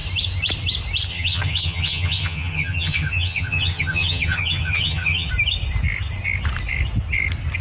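A songbird singing a fast run of repeated high chirps, about five a second, which gives way about two and a half seconds in to a slower series of lower notes that fades out near the end.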